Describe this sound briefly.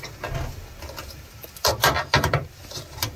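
A few sharp clicks and knocks from a socket wrench working on the back panel of a washer/dryer combo, loosening its shipping fittings, with a low background hum.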